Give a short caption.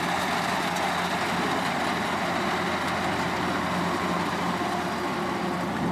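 Kubota crawler combine harvester's diesel engine and threshing machinery running steadily while cutting rice.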